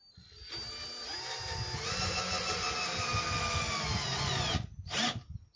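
Cordless drill-driver driving a screw into a wooden board: a steady motor whine for about four seconds that drops in pitch as the screw bites in near the end. It is followed by two short bursts of the motor that seat the screw.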